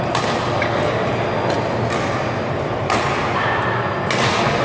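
Badminton rackets striking a shuttlecock in a doubles rally: three sharp hits, about a third of a second in, about three seconds in and just past four seconds, with fainter hits in between, over the steady noise of a large hall.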